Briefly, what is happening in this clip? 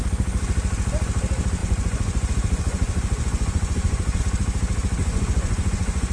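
Trials motorcycle engine idling steadily, a fast even low putter with no revving.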